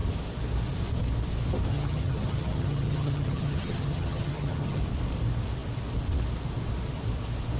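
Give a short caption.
Cabin noise of a car driving on a wet road: a steady low rumble with the hiss of tyres on wet pavement and rain on the windshield.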